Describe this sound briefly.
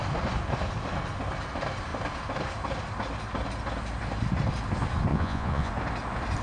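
Freight wagons of a log train rolling past on the rails: a steady rumble with irregular wheel knocks.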